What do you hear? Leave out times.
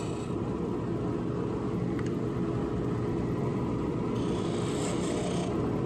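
Wood lathe humming steadily while a hand-held turning tool cuts a spinning wooden duck-call barrel to shape its flared end. The cutting hiss comes and goes as the tool is lifted off and set back on the wood, with a few short breaks.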